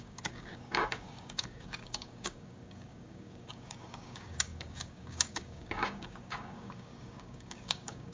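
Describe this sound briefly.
Scattered light clicks and taps at an irregular pace, from small repair tools and fingers working on an opened laptop's metal parts, screws and connectors.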